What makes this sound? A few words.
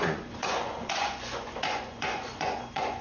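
mallet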